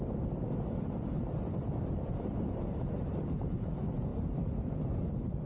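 Steady low rumble of a car driving over a gravel road, heard from a camera mounted on the hood: tyre and road noise mixed with wind buffeting the microphone.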